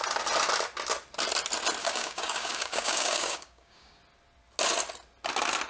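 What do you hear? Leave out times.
Loose Lego pieces clattering and clicking against each other and the clear plastic compartment tray as a hand rummages through them. It comes in two spells.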